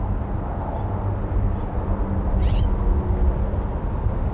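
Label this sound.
compound bow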